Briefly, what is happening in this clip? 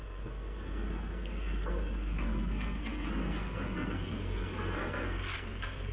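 Isuzu Elf flatbed tow truck's diesel engine running steadily, with a few sharp knocks.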